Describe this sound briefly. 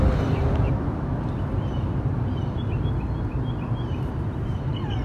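Small birds chirping in short repeated calls over a steady low outdoor rumble.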